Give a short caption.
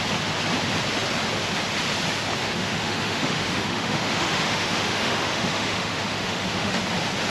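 Steady rush of water and wind as an icebreaker sightseeing boat pushes through broken drift ice, with a low engine hum underneath.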